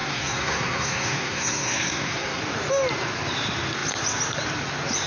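Forest birds chirping in short repeated high calls over a steady outdoor background hiss. A short rising-and-falling call comes about three seconds in, and a sharp click about a second later.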